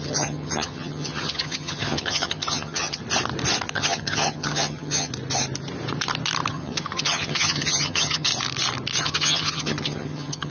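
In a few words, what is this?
spray can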